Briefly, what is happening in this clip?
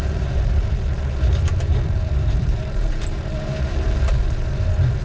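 Heavy diesel engine of logging equipment running steadily at an even speed.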